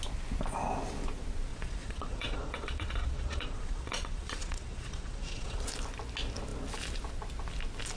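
Screwdriver turning a tight screw in a plastic diecast display base: faint, scattered small clicks and scraping ticks.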